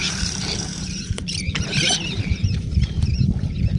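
A flock of seabirds calling, with several short, high, wavering cries, the clearest near the start and about two seconds in. A steady low rumble runs underneath.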